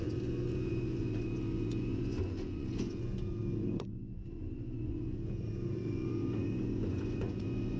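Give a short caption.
Garbage truck's engine, a Freightliner M2 on natural gas, running steadily while stopped, heard from inside the cab.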